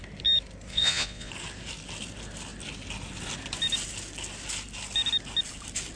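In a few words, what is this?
pinpointer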